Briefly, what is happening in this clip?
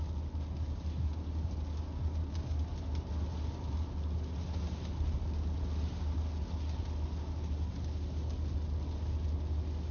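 Steady low rumble with an even hiss over it, heard from inside a car in heavy rain.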